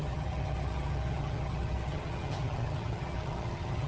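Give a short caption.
Scania CN94UB OmniCity bus engine and drivetrain droning while the bus is driven along, heard from inside the passenger saloon.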